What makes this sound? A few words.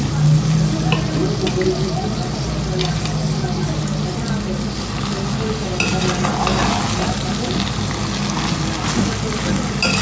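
frying food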